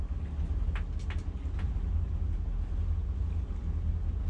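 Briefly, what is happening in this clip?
Twin MerCruiser 7.4-litre V8 inboard engines running steadily at low manoeuvring speed, a deep, even rumble, with a few faint clicks.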